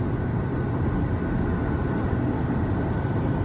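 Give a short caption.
Steady road noise inside a car's cabin at highway speed: a constant low rumble of the tyres and engine on a concrete road surface.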